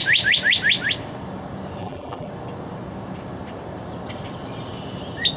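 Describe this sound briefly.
Male northern cardinal singing.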